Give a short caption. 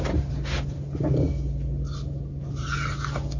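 Close-up eating sounds: food handled by hand and chewed, soft clicks and rustles over a steady low hum.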